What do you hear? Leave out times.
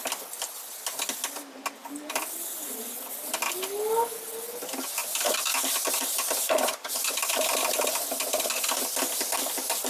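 Steel wool and a cloth rag rubbing wood stain into a bare teak tabletop and wiping it off.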